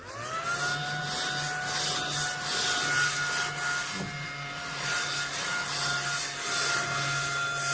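Small battery mini desk vacuum, shaped like a mushroom, running: its little motor whirs up to speed in the first moment, then holds a steady high whine over a hiss as it is slid across a leather desk mat.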